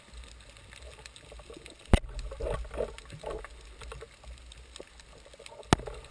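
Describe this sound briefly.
Muffled underwater sound heard through a camera's waterproof housing: uneven low rumbling and sloshing of water with scattered sharp clicks and knocks.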